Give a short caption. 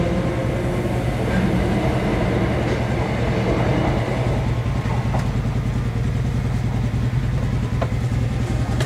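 Passenger train running over a level crossing, heard from inside a waiting car over the car's steady engine hum.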